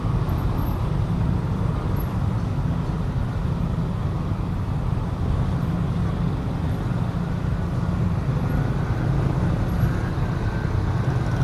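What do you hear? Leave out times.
Steady road traffic from motorbikes and cars crossing at a railway level crossing: a continuous low engine-and-tyre rumble with no single standout event.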